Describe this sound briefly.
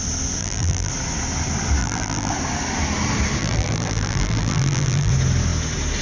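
Street traffic: a car passes by.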